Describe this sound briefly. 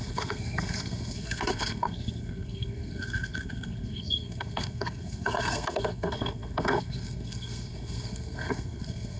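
Close handling sounds of hands working a fishing hook, bait and a small plastic bottle: scattered clicks, crinkles and rustles.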